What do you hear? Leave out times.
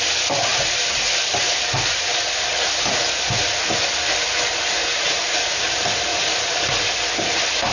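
Tuna, tomato and onion sizzling steadily in oil in a nonstick frying pan. A plastic spatula stirs the food and scrapes and clicks against the pan in several short, quick runs.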